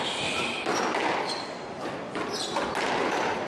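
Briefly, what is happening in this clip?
A squash rally in an echoing court.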